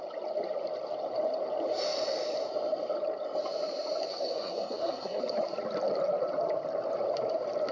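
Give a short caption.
Scuba regulator breathing heard underwater.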